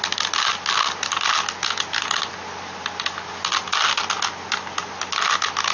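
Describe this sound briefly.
Plastic Rubik's cube being turned by hand.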